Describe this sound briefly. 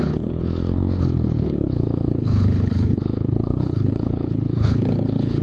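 Small motorcycle engine running while riding a sandy dirt trail, its pitch rising and falling with the throttle.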